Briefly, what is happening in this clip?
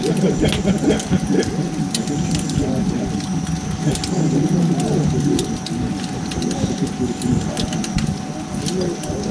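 Wood campfire burning, its flames making a low flutter that swells and eases, with scattered small pops and crackles from the logs.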